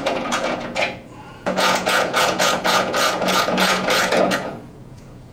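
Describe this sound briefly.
Ratchet turning a half-inch socket, clicking rapidly in several runs as it backs nuts off the housing's mounting screws.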